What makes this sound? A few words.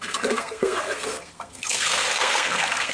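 fish washing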